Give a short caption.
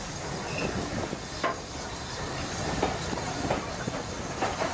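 Heritage train carriage running along the rails.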